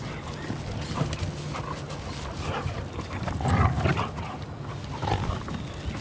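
A retired greyhound and a Labrador retriever mix play-fighting: a run of rough growls and grunts, loudest about three and a half seconds in.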